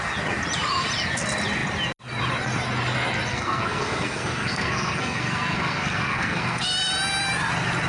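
A kitten gives one short meow, under a second long, near the end, over faint repeated chirping in the background.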